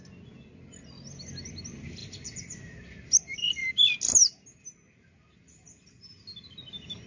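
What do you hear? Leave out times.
Hill blue flycatcher (tledekan gunung) singing.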